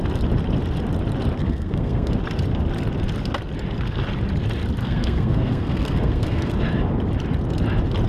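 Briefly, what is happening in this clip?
Wind buffeting the camera microphone and mountain-bike tyres rumbling over a dry dirt trail at speed, with the bike clattering and knocking as it hits bumps and roots on a steep descent. The noise is loud and continuous and eases briefly a few times.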